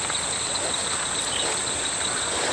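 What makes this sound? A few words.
peccary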